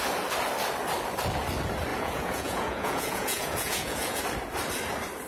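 Vintage R9-type subway cars pulling into an underground station, wheels clattering over the rail joints in a quick run of clacks through the middle. The noise eases off near the end as the train slows.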